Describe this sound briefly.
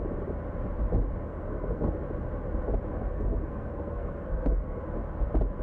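Car engine running steadily, a deep rumble with a steady hum above it and a few faint clicks.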